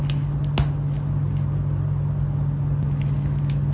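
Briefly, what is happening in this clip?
Small plastic LEGO pieces clicking as they are handled and pressed together: a few sharp separate clicks.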